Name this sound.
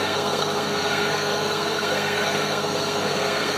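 electrical hum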